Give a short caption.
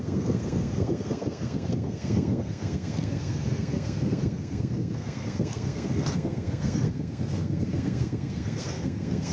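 Wind blowing across the microphone, a continuous low rumble that rises and falls, with sea surf breaking on rocks behind it.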